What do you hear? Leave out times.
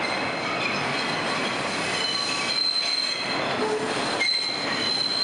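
Subway train's steel wheels squealing steadily as it rounds a very tight curve, over the rumble of the cars on the rails.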